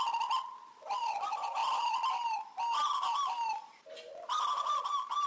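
Zebra dove (perkutut) singing: phrases of quick, bubbling coo notes, each lasting one to three seconds, follow one another with short pauses.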